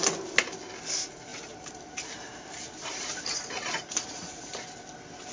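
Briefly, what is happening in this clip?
Rubber garden hose being coiled onto a pile by hand.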